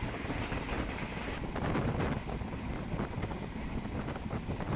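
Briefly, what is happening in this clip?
Passenger express train running at speed, heard from an open coach doorway: a loud, steady rumble and rush of air, with the wheels clattering over the rail joints.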